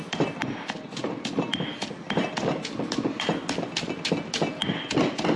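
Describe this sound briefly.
Stone pestle pounding chili paste in a stone mortar.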